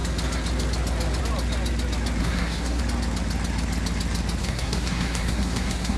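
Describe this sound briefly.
Mud truck's engine running steadily at low revs, with a fast even pulse, as the truck wades through deep swamp water.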